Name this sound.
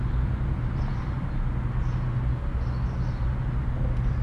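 motorcycle engine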